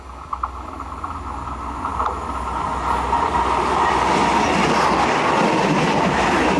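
A regional passenger train approaching along curved track and passing close by. Its running noise starts faint with a few clicks and grows loud about halfway through, staying loud as the cars go past.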